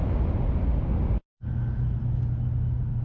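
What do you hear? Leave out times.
Running noise of an N700-series Shinkansen heard from inside the passenger car: a steady low rumble with rushing noise. It comes in short clips joined by abrupt cuts.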